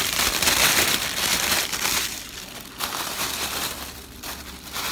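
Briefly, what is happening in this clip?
Packaging being handled close up.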